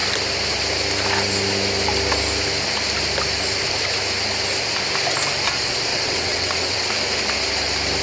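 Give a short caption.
Shallow river water trickling and swishing around gravel being dug with a small shovel and swirled in a gold pan, with a few sharp clicks of stones.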